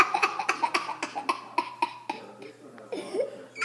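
Young child laughing hard in rapid breathy bursts, with cough-like catches; the laughter eases off in the middle and picks up again near the end.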